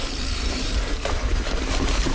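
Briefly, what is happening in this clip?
Mountain bike rolling over dirt singletrack: steady tyre and trail rumble with wind on the camera microphone.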